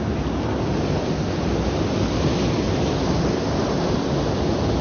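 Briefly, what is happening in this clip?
Mountain stream rushing over rocks and through rapids.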